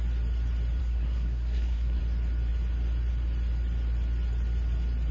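Steady low rumbling hum, unchanging in level, with a faint steady higher tone above it.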